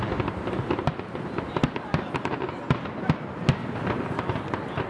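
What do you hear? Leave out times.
Aerial fireworks shells bursting in quick, irregular succession: a dense string of sharp bangs over a continuous din.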